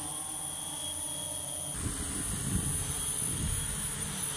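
Electric motors and propellers of large multirotor drones running: a steady high whine over a low rumble. The sound shifts abruptly about two seconds in.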